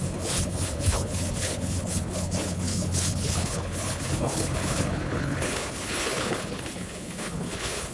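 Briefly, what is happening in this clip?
A hand tool rubbing back and forth on a wooden boat hull in rapid, rhythmic strokes, working over filled spots in the planking.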